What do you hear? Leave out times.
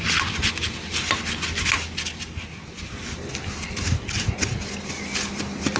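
Stiff bristle paintbrush scrubbing back and forth over an alloy wheel's spokes and hub, a continuous dry, scratchy brushing. A few sharp clicks are scattered through it.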